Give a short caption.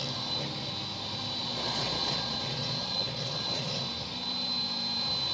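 Electric hand mixer running steadily, its beaters creaming margarine in a glass bowl, with a steady high motor whine.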